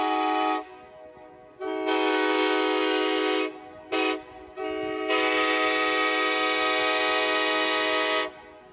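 Nathan K5LA five-chime air horn, a 1977 example from an Amtrak FL9, blowing a multi-note chord in two long blasts, a short one, then a final long blast of almost four seconds: the grade-crossing pattern.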